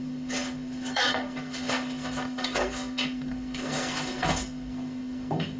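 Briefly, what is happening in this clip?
A metal serving spoon clinking and scraping against glass bowls and a plate as salad is dished out: irregular light clinks.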